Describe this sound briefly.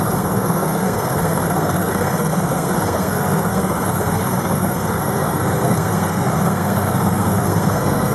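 Sikorsky S-61N helicopter running on the ground, its twin turboshaft engines and main and tail rotors turning at a steady pace, with a thin high whine over the broad running noise.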